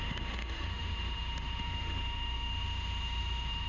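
Steady low rumble of a fishing boat's engine, with wind buffeting the microphone and a steady high whine over it. A few light clicks come in the first two seconds.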